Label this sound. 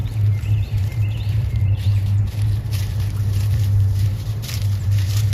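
footsteps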